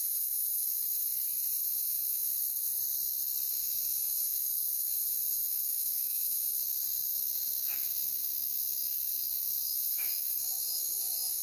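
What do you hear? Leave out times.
Dense insect chorus.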